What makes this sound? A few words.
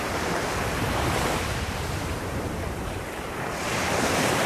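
ocean waves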